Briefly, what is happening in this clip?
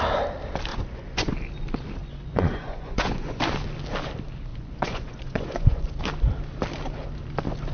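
Footsteps of a hiker walking downhill on a dirt trail covered with fallen leaves: a steady run of irregular steps.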